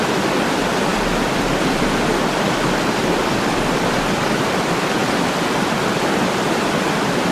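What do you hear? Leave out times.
Fast-flowing stream tumbling over rocks in small cascades, a steady, even rushing of white water. It runs between close rock walls on both sides, which colour the sound.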